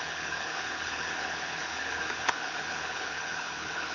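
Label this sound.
boat engine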